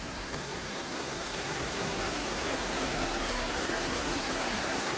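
Water of a small creek cascade pouring over a rock ledge between ice and snow: a steady rushing that grows a little louder.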